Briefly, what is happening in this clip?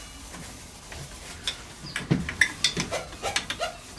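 Hand tools working on a stopped steam engine's low-pressure crosshead wrist pin bearing: scattered metallic clicks and knocks of a wrench on the fittings.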